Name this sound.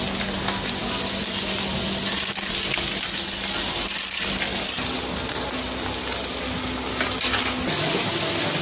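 grilling fish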